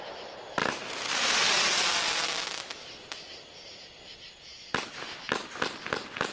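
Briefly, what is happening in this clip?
Legend Fireworks Hot Head 500-gram consumer cake firing: repeated sharp launch and burst reports, with long stretches of dense crackling from the crackling-flower shots.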